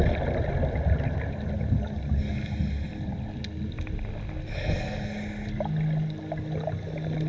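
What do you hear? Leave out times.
Scuba diver breathing underwater through a regulator.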